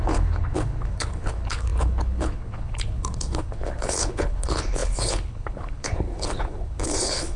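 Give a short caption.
Raw cucumber slices being bitten and chewed: a run of irregular crisp crunches.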